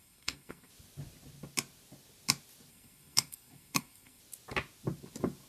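About ten sharp, irregular clicks over five seconds from small hand tools on a circuit board: side cutters trimming component leads, then the helping-hands' metal alligator clips releasing the board.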